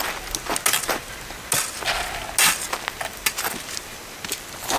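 Hoe chopping into dry, hard soil to open planting holes, in sharp strokes about one a second, with a longer pause before the last stroke.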